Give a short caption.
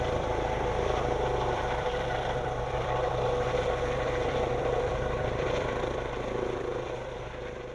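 Air ambulance helicopter lifting off and flying away.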